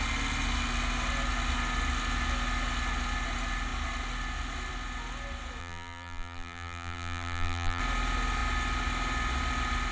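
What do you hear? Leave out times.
Renault 120.14 tractor's diesel engine running under way, heard close to its upright exhaust stack.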